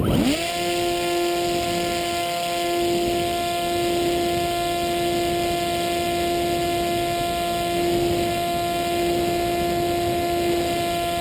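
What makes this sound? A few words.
electric motor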